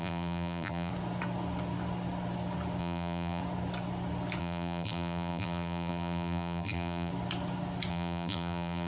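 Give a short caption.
Close-up eating sounds.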